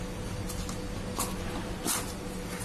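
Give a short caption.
About half a dozen short clicks and taps of a green plastic spice box being handled, its snap lids opened and closed, over a low steady hum.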